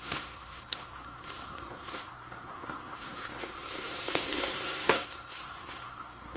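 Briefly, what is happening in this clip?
Plastic shrink wrap being peeled and torn off a cardboard LP box set, crinkling in short bursts.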